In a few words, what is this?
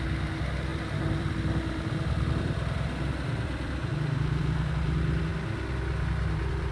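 truck engine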